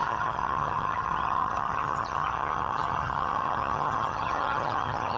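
OO gauge model goods train running: a diesel locomotive hauling a rake of tank wagons around a curve, with steady running noise and faint short chirps over it. A brief, slightly louder tone comes about four and a half seconds in.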